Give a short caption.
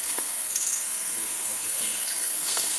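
Tropical forest ambience.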